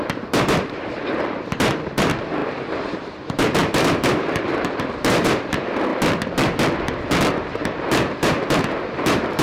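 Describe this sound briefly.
Jorge Exclusive Collection 50-shot firework cake (JW80) firing.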